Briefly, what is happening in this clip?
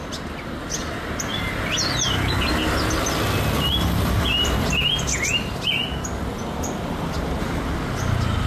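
Many caged songbirds chirping and calling together in short, sharp notes and trills. Passing road traffic swells and fades underneath several times.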